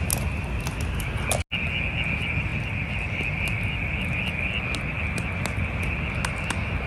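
Wood campfire crackling with scattered sharp pops over a low rumble, with a steady high-pitched animal chorus of night insects running underneath. The sound cuts out for an instant just after two seconds.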